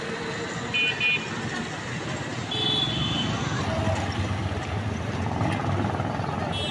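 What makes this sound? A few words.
traffic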